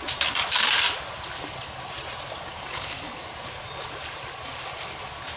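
Forest ambience with a steady high insect buzz over a faint hiss. A few clicks and then a short, loud burst of noise come about half a second in.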